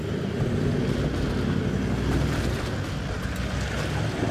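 Toyota LandCruiser 79 series engine running under load as it crawls through a muddy rut, with tyres working through wet mud; it grows a little louder near the end as it passes close by.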